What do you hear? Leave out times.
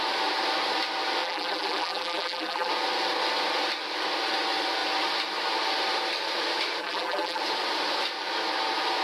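Fish-processing line running: a steady, dense mechanical noise from conveyors and processing machinery.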